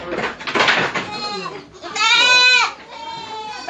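Goat bleating: one loud, drawn-out bleat about two seconds in that rises and falls in pitch and lasts under a second, with a fainter bleat just before it.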